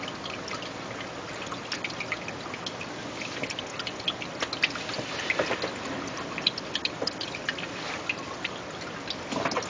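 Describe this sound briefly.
Water trickling steadily, with scattered small drip-like clicks.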